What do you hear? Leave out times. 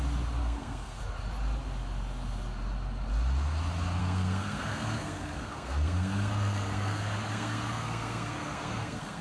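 John Deere 624J wheel loader's diesel engine running and revving up and down repeatedly while the loader works its boom and bucket and drives.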